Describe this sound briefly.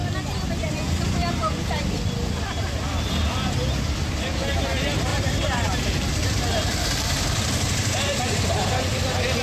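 Busy street noise.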